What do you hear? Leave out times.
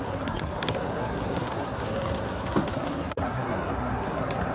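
Burning brush and a burning motorcycle crackling and popping over a steady rushing noise.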